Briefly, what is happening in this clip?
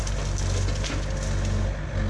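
Caterpillar tracked excavator's diesel engine running steadily under load as the boom pushes into a bamboo clump, with bamboo stalks cracking and splintering several times.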